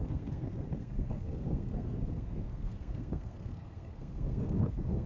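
Wind buffeting the microphone of a moving bicycle, a loud, uneven low rumble, as the bike rolls along a concrete street.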